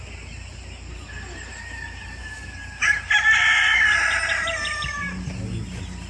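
A rooster crowing once, starting about two and a half seconds in: one long call that trails off.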